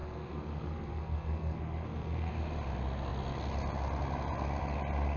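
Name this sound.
bus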